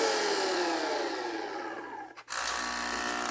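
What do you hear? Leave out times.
Nespresso Vertuo Next capsule-spinning motor whining as it spins the pod holder up, rising in pitch, holding steady at speed.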